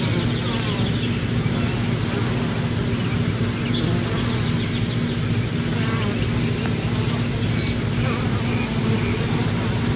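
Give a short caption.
Honeybees buzzing at a hive entrance: a steady hum of many bees' wings as they cluster on the landing board and fly in and out.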